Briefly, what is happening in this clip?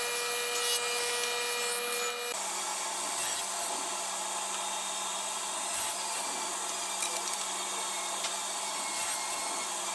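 Stationary woodworking machines running and cutting hardwood: a jointer, a thickness planer spitting out chips, and a table saw ripping strips.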